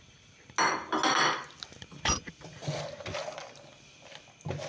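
Silicone spatula stirring almonds, walnuts and cashews roasting in ghee in a nonstick pan: the nuts rattle and scrape against the pan in short spurts, with one sharp knock a little over two seconds in.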